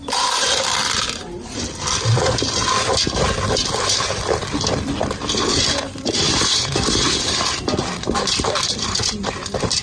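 Dried corn kernels rattling into a hot aluminium pot, loudest in a dense burst about half a second in. Then a wooden spoon stirs them, with the kernels scraping and clicking against the metal bottom.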